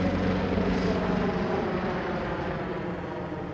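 Airbus H225 twin-turbine helicopter running in flight, its turbine and rotor noise steady at first and then fading away near the end.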